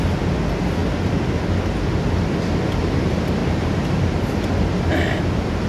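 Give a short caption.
Steady rush of a tall waterfall and the white-water river at its foot, a deep even noise.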